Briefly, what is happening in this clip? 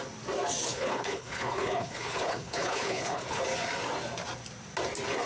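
Long metal spoon stirring thick tomato spaghetti sauce in a large aluminium pot, scraping and clinking against the pot's sides and bottom, with occasional sharp clinks.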